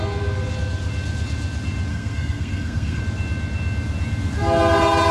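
Diesel locomotive horn sounding for a grade crossing: one blast trailing off about half a second in, then a louder second blast starting near the end. Underneath is the steady low rumble of the approaching locomotives' diesel engines.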